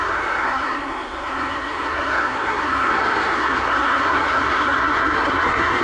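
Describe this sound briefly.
Yamaha R15 V3's single-cylinder engine running under way.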